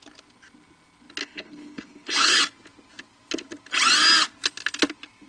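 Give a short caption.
Loud handling noise right at the nest camera as it is worked on and cleaned.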